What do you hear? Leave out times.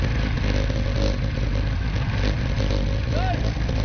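Wind buffeting a bike-mounted action camera's microphone at sprint speed on a racing bike: a loud, steady rumble.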